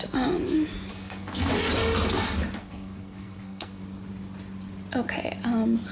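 Soft, partly whispered speech, with a brief rustling clatter of kitchen handling about two seconds in and a single sharp click in the middle, over a steady low hum.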